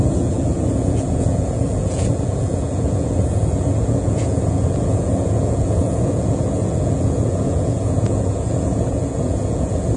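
Single-burner forge running with a steady, even rushing noise while a steel billet heats in it; a few faint clicks come through on top.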